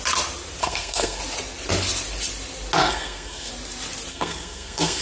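Metal spoon scooping tomato paste from a tin can into a bowl of meat: a series of light clicks and scrapes of spoon against can and bowl, about one a second.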